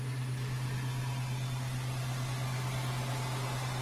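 Tormach PCNC 770 CNC mill running a program: a steady low hum with an even hiss over it.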